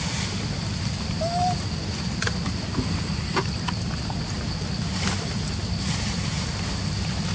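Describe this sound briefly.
Outdoor ambience of a steady, high insect drone.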